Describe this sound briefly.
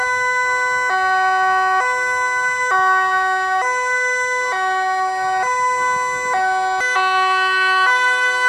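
Dutch police cars' two-tone sirens sounding together, alternating evenly between a low and a high note.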